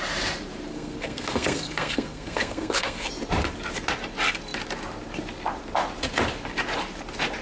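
A cat clawing and biting at a cardboard box: a quick, irregular run of scratches, scrapes and knocks on the cardboard that starts about a second in.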